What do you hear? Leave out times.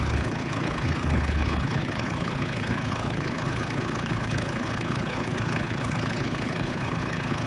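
Case 580 Super K backhoe's diesel engine idling steadily, heard close up in the engine bay.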